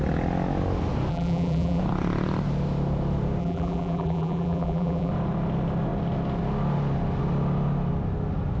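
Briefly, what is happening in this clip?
Off-road vehicle engine running steadily as it drives a sandy trail, its pitch shifting a little with the throttle, with a few short knocks and rattles from bumps.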